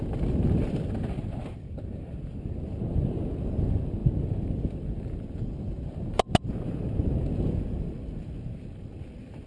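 Mountain bike descending a rough dirt singletrack, heard from a helmet-mounted camera: a steady low rumble of tyres on dirt, the bike rattling and wind on the microphone. Two sharp clicks come close together about six seconds in.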